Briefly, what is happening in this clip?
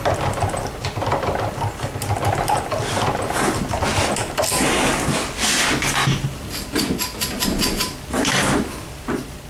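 A hand file rasping in short strokes across the edge of a brass key blank clamped in a bench vise, filing the marked cuts deeper to impression a key. A few sharper knocks and handling clatter come through.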